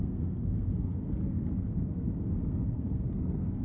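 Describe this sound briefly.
Cabin noise of an Airbus A330-300 landing: a steady low rumble of engines and airflow.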